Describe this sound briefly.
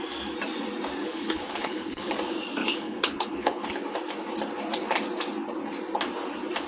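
A plastic spoon stirring semolina and buttermilk into a paste in a glass bowl, with faint scattered scrapes and small taps against the glass over a steady low background hum.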